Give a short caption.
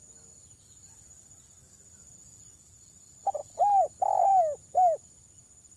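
Spotted dove (tekukur) cooing.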